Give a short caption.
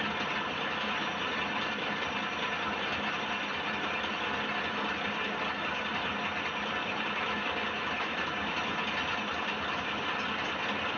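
CNC lathe running with a steady mechanical noise.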